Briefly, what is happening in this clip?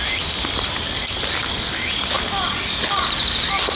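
Autumn insects chirping steadily in the undergrowth, a continuous high trill. Scattered light ticks and taps and a few short higher chirps sound over it.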